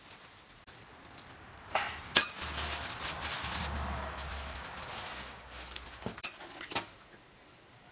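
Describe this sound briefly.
Hand tools and metal parts being handled.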